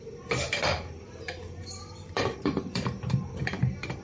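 Aluminium pressure cooker lid being set on the pot and closed: a run of small metal clicks and knocks, the loudest about a second in and again around two and a half seconds in.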